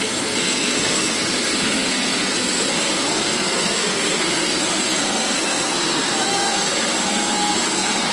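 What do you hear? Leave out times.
Eurocopter AS350 B3 helicopter running on the ground with its main rotor turning: a steady rush of rotor and engine noise.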